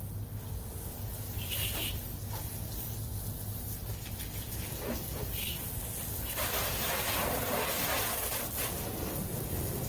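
Water sprayed from a garden hose splashing onto a car's bodywork: a hissing spatter, loudest for about two seconds past the middle, over a steady low hum.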